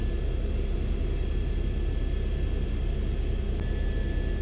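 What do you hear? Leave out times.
Helicopter in flight, heard from inside the cabin: a loud, steady low rotor drone under broad noise.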